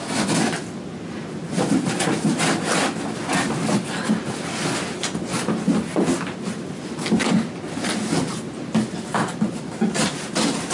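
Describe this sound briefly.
Packing tape on a cardboard shipping box being cut open with a small hand tool: scattered scrapes, clicks and taps on the cardboard.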